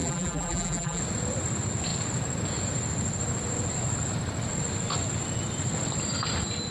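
Insects chirring in one steady high-pitched note, with a couple of light knocks near the end.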